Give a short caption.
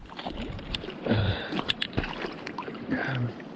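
A small brown trout splashing at the surface as it is drawn into the shallows and landed, over the running river, with scattered knocks and scrapes of handling at the edge.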